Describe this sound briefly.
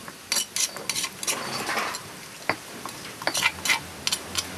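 Stone pestle knocking and grinding in a stone mortar, irregular sharp knocks.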